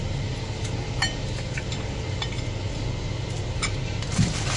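Scattered small clicks and light knocks of fingers and fish pieces against a ceramic plate as smoked fish is flaked by hand and the bones picked out, with a firmer knock near the end, over a steady low hum.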